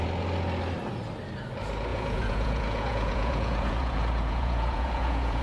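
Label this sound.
truck engine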